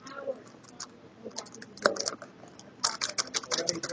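Rapid clicking and scraping of a stick stirring resin in a plastic mixing cup, sparse at first and turning into a fast, dense run of clicks in the last second.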